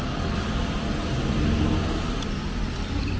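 Bristol Venturi 500 motorcycle engine idling steadily in neutral.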